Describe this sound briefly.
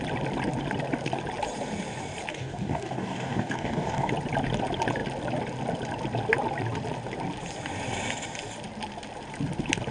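Underwater sound through a camera housing.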